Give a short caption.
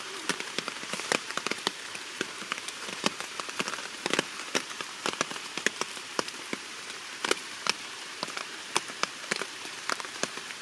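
Heavy rain falling steadily, with many close raindrops ticking sharply on surfaces over a constant hiss.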